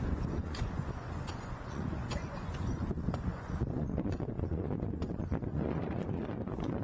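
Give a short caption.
Wind rumbling on the microphone outdoors, with scattered light clicks and knocks through it.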